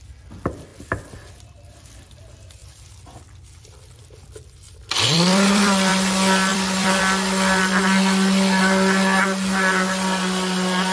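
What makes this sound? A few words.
sander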